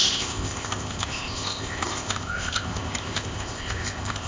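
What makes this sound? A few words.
animal call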